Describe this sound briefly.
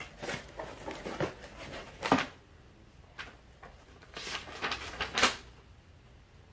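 Cardboard shipping box being opened and a paper packing slip taken out and unfolded: scattered rustles, crinkles and light knocks with quiet gaps between them.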